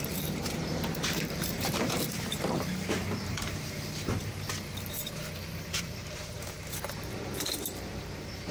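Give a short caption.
Keys jangling with scattered clicks and knocks as gear is handled at an open car door.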